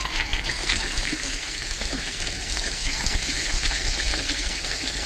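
Water trickling and splashing steadily from the spout of a small stone fountain.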